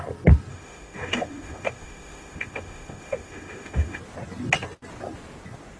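Scattered, irregular clicks and taps, like keys or a mouse at a desk, with a louder knock about half a second in and a sharp click about four and a half seconds in.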